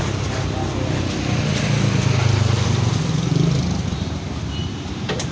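A motor vehicle's engine running as it passes on the road, its low hum fading after about four seconds over a steady traffic hiss. A single sharp tap near the end.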